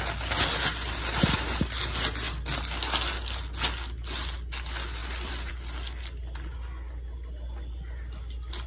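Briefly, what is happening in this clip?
Thin plastic grocery bags crinkling and rustling as hands handle and pull at them, with a few brief clicks.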